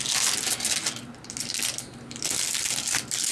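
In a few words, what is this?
plastic bag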